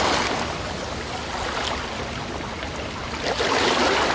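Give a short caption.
Small waves washing onto a sandy beach.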